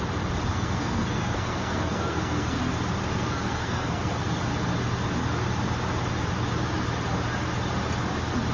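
Trains standing at a station platform, a steady low hum at idle with an even background hiss.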